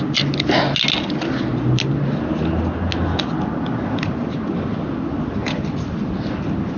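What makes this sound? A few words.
camber shim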